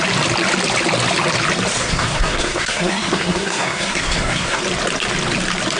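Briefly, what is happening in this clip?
Forest stream flowing and trickling steadily.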